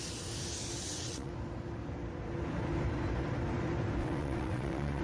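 Automotive paint spray gun spraying thinner to melt in the edge of a spot repair, a steady hiss that cuts off suddenly about one and a half seconds in. A steady low hum carries on underneath.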